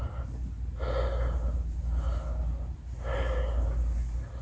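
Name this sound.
breathing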